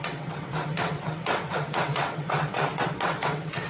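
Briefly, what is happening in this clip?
Metal spatula scraping and clacking against a metal kadai as thick masala paste with mashed potato is stirred and fried, with many irregular scrapes and knocks.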